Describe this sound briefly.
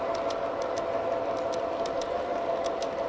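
G-scale model freight train rolling past on garden track, its car wheels clicking over the rail joints over a steady running hum.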